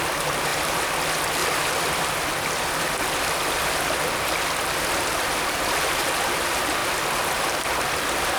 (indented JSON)
{
  "title": "Latvia, Bauskas, river Memele near Bauskas castle",
  "date": "2010-09-12 13:50:00",
  "description": "river Memele near Bauskas castle",
  "latitude": "56.40",
  "longitude": "24.18",
  "altitude": "14",
  "timezone": "Europe/Riga"
}